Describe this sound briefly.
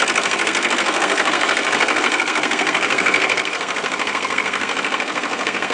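Ford 1700 compact tractor's diesel engine running under load while the 770 front loader hydraulics raise and tilt the bucket. The engine note steps up and down a few times.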